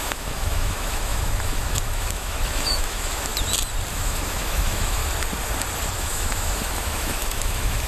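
Small campfire of wet sticks burning on snow, giving a steady hiss with a few scattered crackles. Under it runs a low rumble of wind on the microphone.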